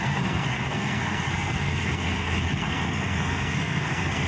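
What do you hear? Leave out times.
Caterpillar tracked excavator's diesel engine running steadily as the machine works, an even low drone.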